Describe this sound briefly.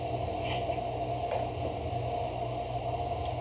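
Steady hiss and low hum of background noise, with a few light clicks from a screwdriver and parts being handled inside an opened Jura Z6 coffee machine.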